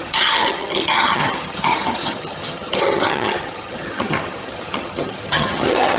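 Flat-blade screwdriver prying and scraping around a stainless chainplate fitting on a fiberglass sailboat deck, working the loose chainplate up to rebed it: a handful of short bursts of metal scraping, with clicks in between.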